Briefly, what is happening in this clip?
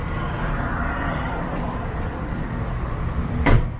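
Road traffic on a downtown street: a steady low rumble of passing vehicles.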